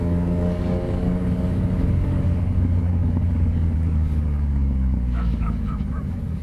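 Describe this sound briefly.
Yamaha Tracer 900 GT's three-cylinder engine running through an open exhaust with its dB killer removed, under way on the road.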